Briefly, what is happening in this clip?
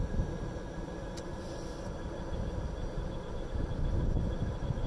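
Golf cart driving along a paved road: a steady whine of several held tones from its drivetrain over a low, fluctuating rumble of tyres and air.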